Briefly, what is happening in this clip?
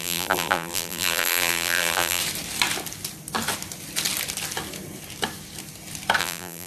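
Metal tongs clinking and scraping against a ceramic bowl while chicken is turned in thick batter, with the rustle of breadcrumbs being pressed onto the chicken.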